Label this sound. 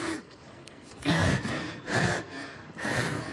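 breathing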